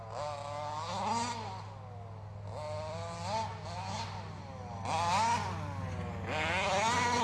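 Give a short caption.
1/5-scale RC truck's RCMAX 46cc two-stroke gas engine revving up and down over and over as it is driven, its pitch climbing and dropping with each throttle burst and brief pauses between.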